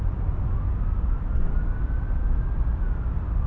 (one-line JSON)
{"title": "S Cobb Dr SE, Smyrna, GA - Great Clips parking lot", "date": "2021-01-20 17:02:00", "description": "The parking lot in front of a Great Clips, which is part of a larger shopping center. Lots of vehicle sound can be heard, including car horns and some sirens near the end of the recording. There are also some less prominent sounds from the surrounding stores and from the people walking in the parking lot.\n[Tascam Dr-100mkiii & Roland CS-10EM binaural mics w/ foam covers & fur for wind reduction]", "latitude": "33.84", "longitude": "-84.50", "altitude": "310", "timezone": "America/New_York"}